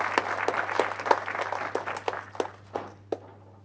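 Audience applauding: dense clapping that thins out to a few last scattered claps and stops about three seconds in.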